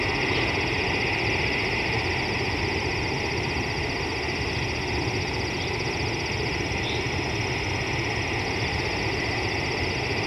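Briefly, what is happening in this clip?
Steady outdoor ambience: a continuous high-pitched chorus over a low rumble, with a few faint brief chirps.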